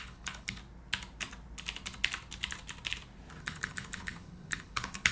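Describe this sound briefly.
Typing on a computer keyboard.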